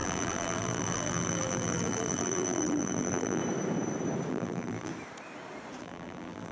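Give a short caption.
Siemens Combino tram running on street rails, heard from inside the car.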